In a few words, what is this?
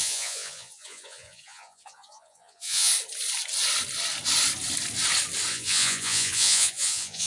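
scrub brush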